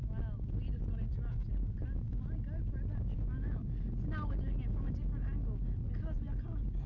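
Loud, steady low rumble of road and engine noise inside a moving car's cabin, with a woman's voice heard faintly over it.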